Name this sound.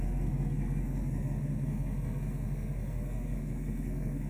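car engine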